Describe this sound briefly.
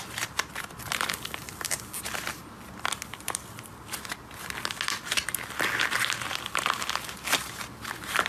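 Slime squeezed and kneaded by hand, crackling and popping with dense small clicks.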